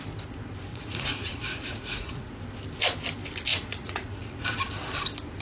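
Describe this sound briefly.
Blue painter's tape being handled and pressed down, with small crackles and clicks.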